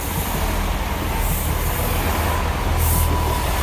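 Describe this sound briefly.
A Class 166 diesel multiple unit running through a station without stopping: a low rumble of engine and wheels on rail that grows louder as the train draws level.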